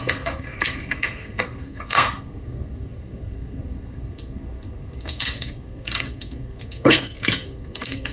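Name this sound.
spoon and bowl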